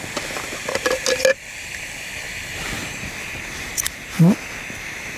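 Jetboil gas stove burner hissing steadily, with a few sharp clicks: a loud one about one and a half seconds in and a quick pair about four seconds in.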